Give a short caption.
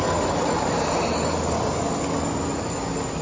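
Insects trilling in one steady high tone over the low hum of a golf cart driving along the road.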